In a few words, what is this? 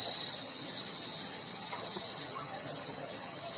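rooster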